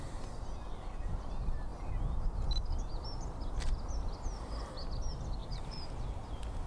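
Steady low wind rumble on the microphone, with small birds chirping and twittering in quick high notes through the middle. There are a couple of sharp clicks about two and a half and three and a half seconds in.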